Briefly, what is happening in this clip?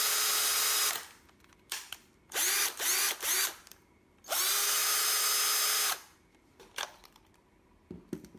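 Bosch cordless drill motor running unloaded in a series of trigger pulls. Each start is a quick rising whine that settles to a steady pitch: a long run with short dips, a few short blips.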